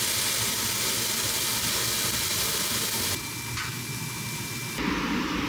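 Vegetables sizzling in a griddle pan on a gas stove: a steady hiss that drops in level about three and a half seconds in.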